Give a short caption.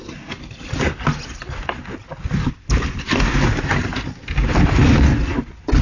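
Cardboard box being opened by hand: the lid tab is worked free and the lid pulled off, with scraping, rustling and knocks of cardboard.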